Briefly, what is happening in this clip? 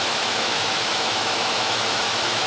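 Machinery on the floor of an industrial textile spinning mill, running steadily as a dense, even hiss with a few steady hums underneath.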